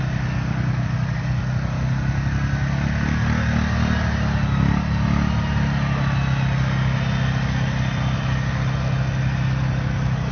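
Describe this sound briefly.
ATV (four-wheeler) engine running steadily as the quad drives across ice.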